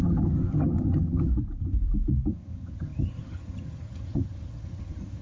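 Nucanoe Frontier 12 kayak's plastic hull being dragged up onto a gravel shore: a loud low grinding rumble with scattered clicks of stones. It stops about two and a half seconds in, leaving a few faint crunches of footsteps on gravel.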